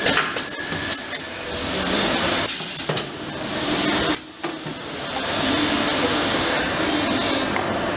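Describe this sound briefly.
Manual foil sealing and cutting machine running under the press.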